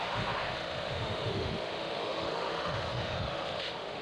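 Pressure washer running steadily, its water jet spraying onto the fins of a window-type air conditioner's evaporator coil to wash it clean, with a brief click near the end.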